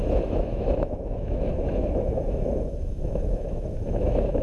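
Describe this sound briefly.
Wind buffeting the microphone of a kayak-mounted camera: a loud, steady low rumble.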